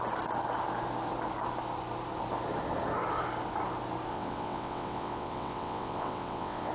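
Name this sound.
handling objects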